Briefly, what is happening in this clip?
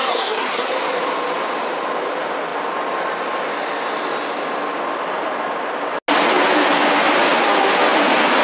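A 700 series Hikari Rail Star shinkansen pulls out along the platform: a steady rush of wheel and air noise, with a motor whine that rises in pitch as it gathers speed.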